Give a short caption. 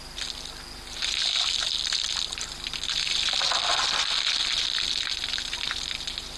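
An African elephant flinging water from its trunk.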